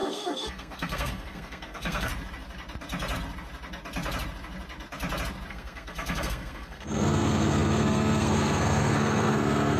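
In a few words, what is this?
tractor engine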